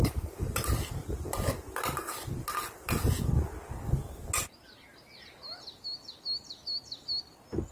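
A spoon clinks and scrapes in a small metal pot as bulgur is stirred over a small wood-burning stove, with low rumbling noise behind it. After a cut, a small bird chirps a quick series of short, high notes, about four a second.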